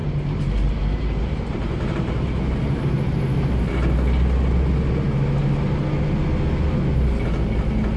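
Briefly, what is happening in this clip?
Scania CN230UB OmniCity bus's five-cylinder 9-litre diesel running under way, heard from the rear of the saloon, its low engine note rising and falling as the bus pulls away and eases off, with a few light rattles from the bodywork.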